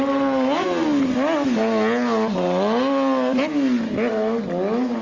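Sport motorcycle engine held at high revs, revving up and down over and over as the rider works the throttle through a stunt, the pitch rising and falling about once a second.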